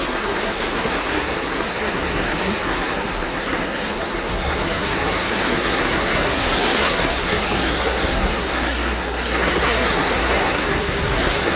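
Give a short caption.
Heavy rain drumming on a car's roof and windscreen.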